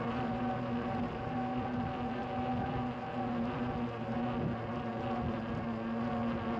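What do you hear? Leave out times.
A steady low hum with an even stack of overtones, like a small motor or electrical equipment, over a light background rush.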